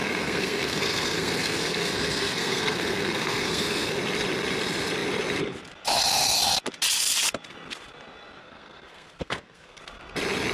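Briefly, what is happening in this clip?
Wood lathe spinning a blank of melted crayon wax while a turning tool cuts and hollows it, a steady scraping cut. It breaks off a few times into short quieter gaps.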